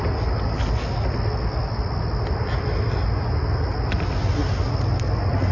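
Crickets trilling steadily in a high, even pitch, over a steady low rumble, with a couple of faint clicks.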